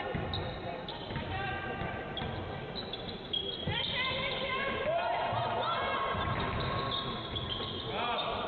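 A basketball bouncing on the court while sneakers squeak in short, high chirps as players cut and stop. The squeaks get louder and more frequent from about three and a half seconds in.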